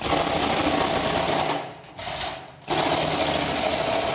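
Chicago Pneumatic CP717 air hammer driving a chisel through the sheet-metal bottom of a garbage can: rapid, loud hammering in two long bursts with a short one between them.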